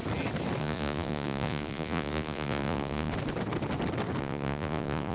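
Wind rushing over the microphone and road noise from a car driving at speed on a wet road: a loud, steady rush with frequent crackles.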